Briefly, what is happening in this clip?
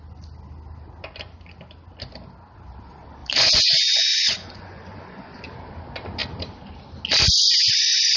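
Chinese-made cordless impact wrench on its high (H) setting hammering car wheel nuts loose.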